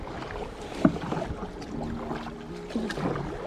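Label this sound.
kayak paddle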